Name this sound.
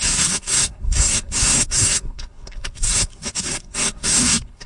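hacksaw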